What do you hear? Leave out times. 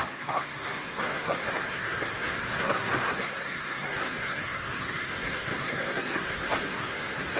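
A small motorcycle being ridden, its engine running under a steady rush of wind and road noise on the phone's microphone.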